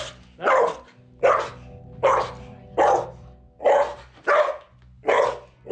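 Muzzled collie barking over and over, about ten barks at an even pace of a little more than one a second. It is aggressive barking at a stranger who has come into her home.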